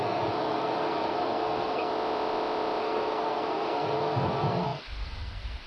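Steady electrical hum that cuts off suddenly about four and a half seconds in. A low rumble takes over.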